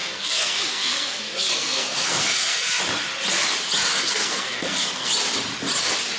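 Electric radio-controlled monster truck driving and turning on a smooth concrete floor: a hissing whir of motor and tyre scrub that surges and falls with the throttle, with a few sharp ticks.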